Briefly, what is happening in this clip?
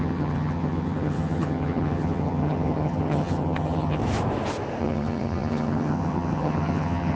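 Road traffic with a steady low engine hum and a few light clicks.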